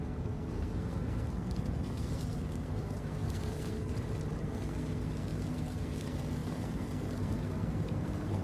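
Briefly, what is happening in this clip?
Steady drone of boat machinery with several even tones, over splashing and churning water as a crowded mass of netted fish thrashes at the surface around a fish-pump intake.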